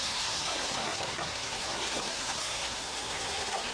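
Lobster pieces deep-frying in a fryer of hot oil: a steady sizzle of bubbling oil.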